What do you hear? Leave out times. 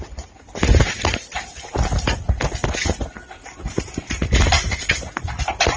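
Bicycle and its front basket rattling and clattering as it is ridden over paving, in irregular knocks of uneven rhythm.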